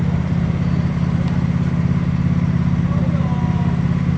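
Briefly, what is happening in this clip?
Steady low drone of depot machinery running.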